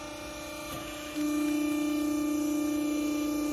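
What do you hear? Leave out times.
Hydraulic power unit of a vertical clothes baler switching on and running with a steady, pitched hum as the press plate lifts off the strapped bale.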